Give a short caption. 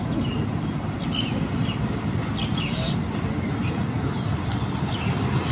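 Birds chirping in short, scattered calls over a steady low rumble of road traffic.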